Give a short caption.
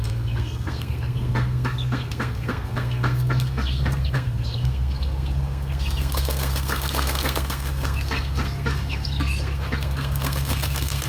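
Muscovy ducks at a shallow basin of water: ducklings splashing and paddling, with bursts of wing-flapping from the adult duck.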